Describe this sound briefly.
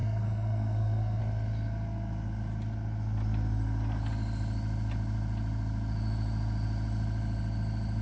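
John Deere 85G compact excavator's diesel engine running steadily while the boom, arm and swing are worked.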